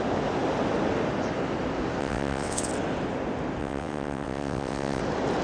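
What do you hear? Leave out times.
Steady rushing of wind and sea waves, with wind buffeting the microphone.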